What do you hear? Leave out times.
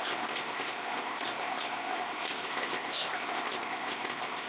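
Hands coating raw chicken pieces in flour in stainless steel trays: scattered light taps and clicks of fingers and chicken against the metal trays over a steady low hiss.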